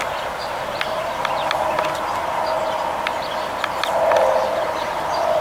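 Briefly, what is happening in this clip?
California scrub-jay pecking at a plastic dish: about a dozen sharp taps of its beak at irregular intervals, a few of them in quick pairs.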